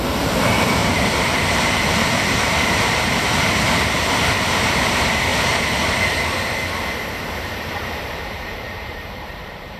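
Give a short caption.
E7 series Shinkansen passing through the station at speed.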